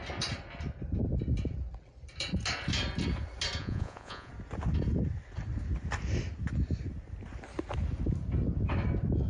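Footsteps crunching and scuffing on dry, cloddy dirt, with irregular knocks and the rustle of a hand-held camera being carried.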